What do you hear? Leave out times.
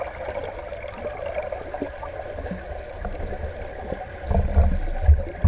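Pool water heard from under the surface, muffled: a steady gurgling wash from a swimmer's freestyle strokes and kicks.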